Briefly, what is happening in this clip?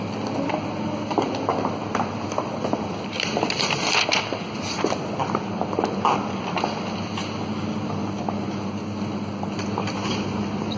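Scattered light knocks, clicks and rustles from people moving and handling things.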